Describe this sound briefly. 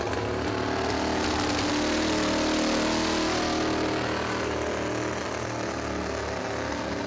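Pick-up truck engine at high revs under heavy load, pulling a weight sled down the track.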